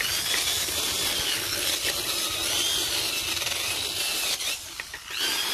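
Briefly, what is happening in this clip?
Handheld electric drill fitted with a flap-wheel sander, running at high speed against carved wood as it smooths a relief carving.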